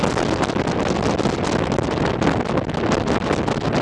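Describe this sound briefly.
Wind buffeting a microphone held out of the window of a moving train, over the steady running noise of the train.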